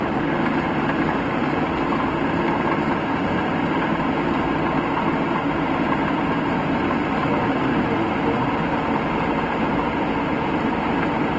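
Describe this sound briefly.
Standard Modern 1333 gear-head lathe running steadily with its spindle in the medium speed range: an even mechanical hum from the headstock gearing and motor.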